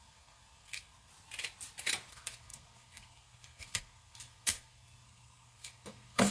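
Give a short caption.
Kitchen scissors snipping through the spiny dorsal fin of a whole red snapper: a long run of short, sharp snips, irregularly spaced.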